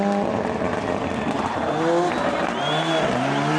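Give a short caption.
Ford Sierra Cosworth Group A rally car's turbocharged 2.0-litre four-cylinder engine revving hard while the car slides sideways.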